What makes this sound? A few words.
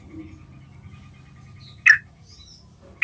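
bulbul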